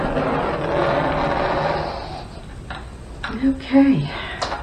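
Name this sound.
gas torch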